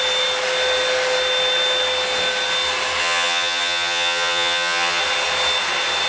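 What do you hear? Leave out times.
Revlon One-Step Root Booster hot-air brush running steadily: a constant blowing noise with a high motor whine over it.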